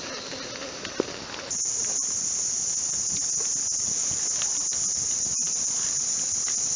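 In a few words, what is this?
insects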